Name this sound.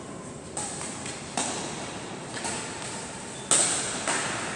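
badminton racket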